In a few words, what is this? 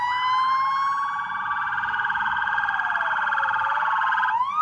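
police siren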